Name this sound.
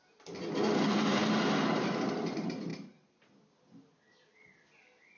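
wood lathe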